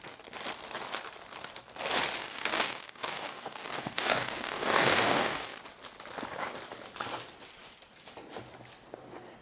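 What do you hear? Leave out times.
Clear plastic film crinkling and crackling as it is peeled off and crumpled around a hard carry case, in irregular bursts with sharp crackles.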